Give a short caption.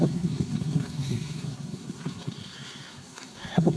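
Low crackling rumble on a phone microphone, typical of wind buffeting and handling noise.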